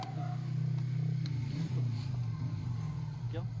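A motor vehicle's engine passing close by, growing louder toward the middle and then easing off.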